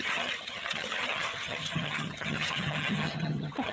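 A dog rolling on its back in a muddy puddle, with wet mud sloshing and splashing irregularly under it.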